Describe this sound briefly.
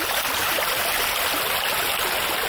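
Small creek's water running steadily.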